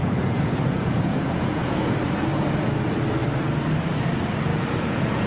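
Steady city road traffic: the continuous hum of car and bus engines and tyres on a busy multi-lane road.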